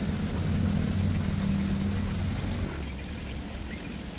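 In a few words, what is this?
duck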